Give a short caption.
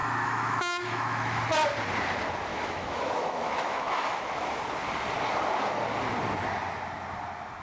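High Speed Train (InterCity 125) diesel power car running through at speed. Its engine drone grows louder as it approaches.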